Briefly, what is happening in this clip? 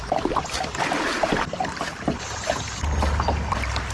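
River water lapping and splashing in small irregular slaps around the bow of a kayak.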